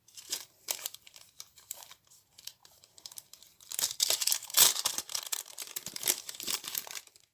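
Thin plastic packet of fishing wire leaders crinkling and tearing as it is worked open by hand, in irregular crackles that grow densest and loudest for a few seconds from about halfway through.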